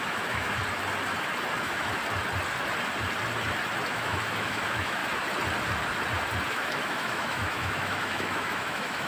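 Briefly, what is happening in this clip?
Heavy rain pouring steadily, with a low wind rumble coming and going underneath.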